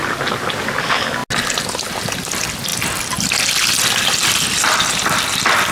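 Water poured in a thin stream from a mug into a simmering fish and papaya curry in a metal karahi, splashing into the gravy. The pouring gets louder from about the middle.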